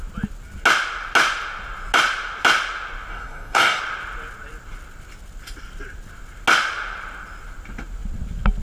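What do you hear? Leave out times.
Handgun shots in a timed course of fire, ten in all.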